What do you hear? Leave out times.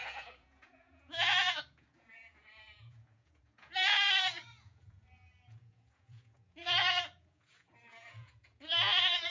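Goats bleating again and again: about a dozen loud, wavering calls with short pauses between them.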